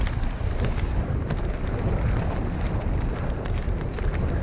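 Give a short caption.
Mountain bike riding a rough downhill trail: wind rushing over the microphone, with a steady rumble of tyres over dirt and rock and many small clicks and rattles from the bike.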